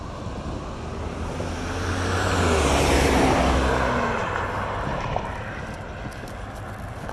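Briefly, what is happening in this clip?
A car driving past on the road.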